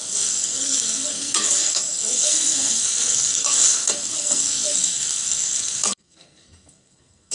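Chow mein noodles and vegetables sizzling in a hot metal kadai as they are stirred and tossed with a metal spatula, with a few sharp clacks of the spatula against the pan. The sizzling cuts off abruptly about five and a half seconds in, leaving only faint occasional utensil clicks.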